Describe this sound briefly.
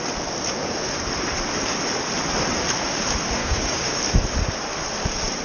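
Whitewater rushing and churning around a kayak as it runs a river rapid.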